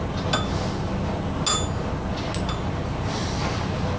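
Small loose metal parts, a nut and threaded fittings from a saw handle, clinking as they are set down on a steel block. One ringing clink comes a little before halfway, with lighter taps about half a second in and after it, over a low steady hum.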